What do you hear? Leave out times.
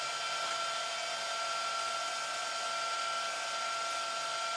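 Metal lathe running at a steady speed with a constant whine.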